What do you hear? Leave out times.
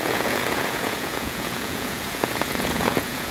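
Heavy rain falling steadily on forest foliage and a wet gravel track: a dense, even hiss full of small drop ticks.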